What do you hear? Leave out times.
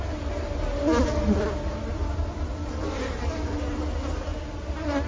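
A buzzing drone that wavers in pitch and swells now and then, over a steady low rumble.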